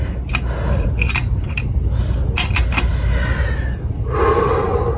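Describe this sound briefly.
Small sharp metallic clicks and taps, about half a dozen scattered through, from the Honda Helix clutch assembly and its nut as they are worked by hand while the clutch spring is held compressed underfoot.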